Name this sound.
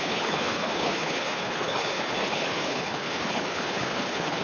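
jet engine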